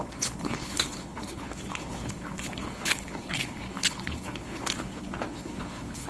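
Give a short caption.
Two people biting into and chewing peeled hard-boiled eggs coated in Schezwan sauce, with many irregular short, wet mouth clicks.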